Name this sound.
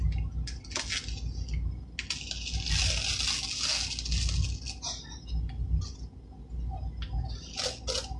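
stencil transfer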